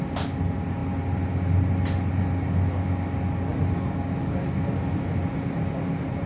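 Tram running along the track, heard from on board: a steady low rumble with a constant electrical hum. Two short hisses come about half a second and one and a half seconds in.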